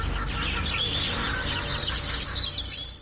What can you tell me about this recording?
amb - outdoor rooster cows flies hits
birds, field-recording